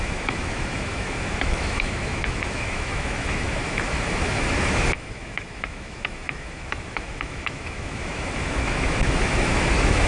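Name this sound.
wind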